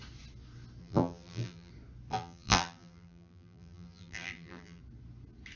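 A raw egg knocked against the rim of a stainless steel mixing bowl to crack its shell: four sharp knocks in the first three seconds, then two fainter taps near the end.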